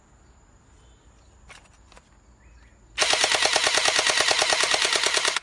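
Toy M416 gel-ball blaster firing a long rapid full-auto burst of evenly spaced sharp shots, starting a little past halfway and stopping just before the end.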